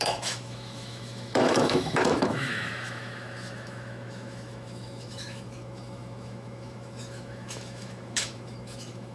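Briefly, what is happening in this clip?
Metal exhaust pipe parts clanging and clinking as they are handled.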